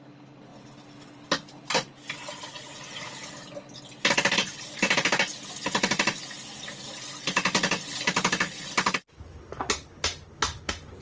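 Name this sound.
kitchen tap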